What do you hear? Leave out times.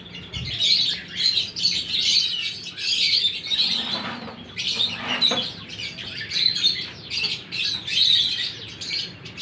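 A flock of small aviary birds chirping and chattering without pause, many calls overlapping.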